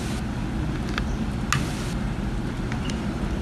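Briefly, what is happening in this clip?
Small sharp metallic clicks as a lock pick works the pin stacks of an American 1205 padlock under tension.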